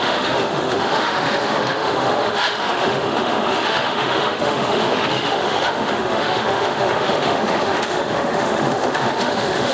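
Drum-type concrete mixer running steadily, its engine and turning drum churning a concrete mix with a constant rattle.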